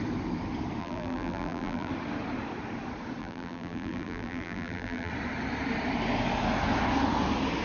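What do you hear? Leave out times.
Cars passing on a street.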